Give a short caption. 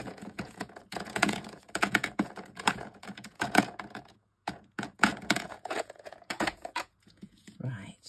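Rapid, irregular clicking and clattering of plastic pens and markers being picked up and moved about on a craft desk.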